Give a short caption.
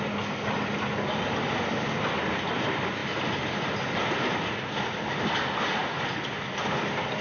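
Excavator demolishing a building: a steady mechanical din with frequent knocks and clattering of broken debris.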